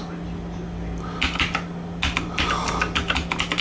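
Computer keyboard keystrokes: three clicks about one and a half seconds in, then a quicker run of about a dozen through the second half, typing a password at an SSH login prompt.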